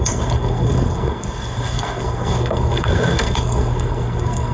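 Spatula stirring a thick cheese sauce in a stainless steel saucepan as shredded cheese melts in. It makes faint, soft squelching with a few light taps and scrapes against the pan.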